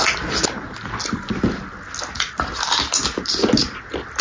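A person biting and chewing chicken feet: irregular chewing with several sharper bites among it.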